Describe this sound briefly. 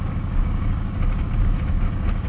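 Cruiser motorcycle engine running steadily at road speed with a low rumble, heard from the rider's seat.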